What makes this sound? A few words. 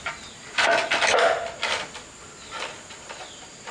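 clatter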